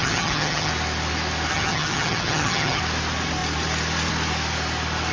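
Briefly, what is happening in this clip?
Tractor engine running steadily under load while driving a belt-driven mower that cuts the strawberry plants, a constant low drone with no change.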